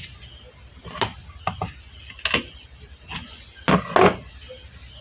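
Irregular sharp clicks and knocks from hands working the 'platino' contact strip and its wing-nut adjusting screw on the wooden frame of a homemade fish-stunner coil, with a louder double knock about four seconds in.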